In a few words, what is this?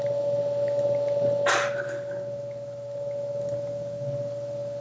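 tone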